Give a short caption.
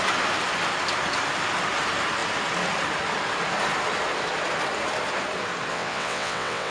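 Model trains running on a layout: a steady rumble and whirr of small electric motors and wheels on the track.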